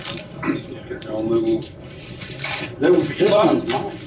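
Indistinct conversation in a small room, with sudden rustling and handling noises, like paper or packaging being handled, near the start, late on and just before the end.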